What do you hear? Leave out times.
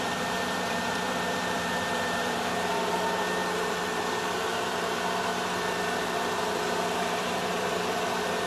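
Kubota ER470 four-row combine harvester running steadily while harvesting rice, heard from inside the operator's cab: a constant engine-and-machinery drone with a steady high whine over it.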